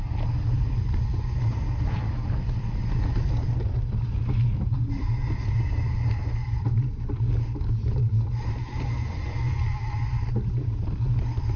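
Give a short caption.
Mountain bike ridden along a dirt singletrack, heard from a camera on the bike or rider: a constant heavy low rumble of wind buffeting and trail vibration.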